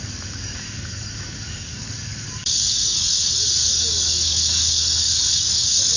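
Steady high, even buzzing of an insect chorus, coming in abruptly about two and a half seconds in and holding without a break.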